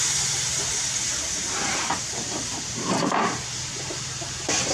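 Food frying in a pan on a gas burner, a steady hiss that fades away. About three seconds in there is a brief clatter, and near the end one sharp knock.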